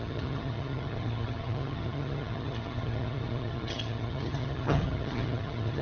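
A steady low machine hum, with a few light clicks about three and a half seconds in and a louder low knock about four and a half seconds in as a metal fudge tray is handled and lifted off the worktop.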